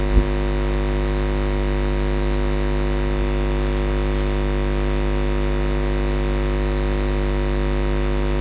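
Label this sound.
mains hum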